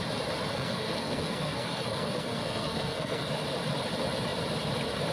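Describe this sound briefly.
Water pouring over a small concrete weir in a channel: a steady, unbroken rushing.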